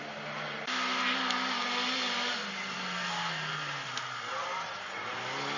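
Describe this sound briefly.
Autocross race cars' engines running hard on a dirt track.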